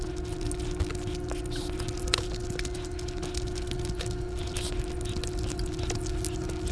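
Close-up mouth sounds of chewing a mouthful of food, with wet squishing and many small clicks as bare fingers mix rice and gravy. A steady hum runs underneath.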